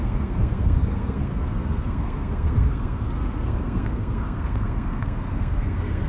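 Outdoor street ambience: a steady low rumble of road traffic mixed with wind buffeting the microphone.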